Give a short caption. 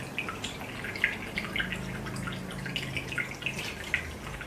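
Aquarium air bubbles rising and bursting at the water surface: a continuous patter of small plinks and drips, with a low steady hum underneath.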